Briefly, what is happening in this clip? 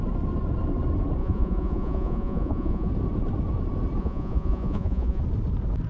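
A 750 W electric bike under way on fat tyres: a thin motor whine climbs slowly in pitch with speed.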